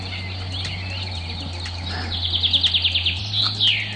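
Songbirds singing: scattered chirps, a rapid trill of about ten notes in the middle, then a short falling call near the end, over a steady low hum.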